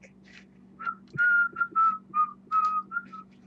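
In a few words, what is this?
whistling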